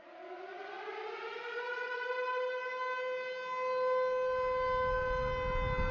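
Siren-like power-up tone: one tone winds up in pitch over about the first two seconds, then holds steady, while a low rumble builds up underneath from about halfway in.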